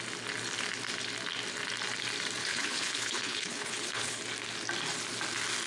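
Fresh curry leaves sizzling and crackling in hot ghee with mustard seeds and green chillies in a frying pan: a steady hiss with frequent small pops, the tempering for dhokla. A wooden spatula stirs it near the end.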